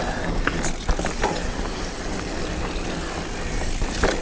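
Mountain bike rolling over a dirt singletrack, its tyres running on packed dirt and leaf litter, with the bike rattling and clicking sharply over bumps and roots. A steady rumble of wind on the microphone runs underneath.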